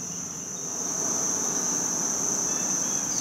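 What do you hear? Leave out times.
Steady high-pitched insect chorus.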